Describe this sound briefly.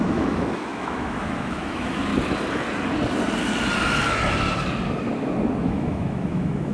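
A Boeing 737-800 (BBJ2) jet's twin CFM56-7B turbofan engines at takeoff thrust: loud, continuous jet noise that swells and wavers as the plane rolls down the runway, lifts off and climbs away.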